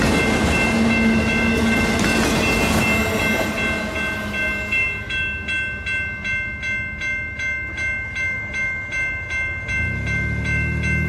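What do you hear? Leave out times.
Freight cars rolling past a grade crossing, wheels clattering over the rails, with the crossing bell ringing steadily.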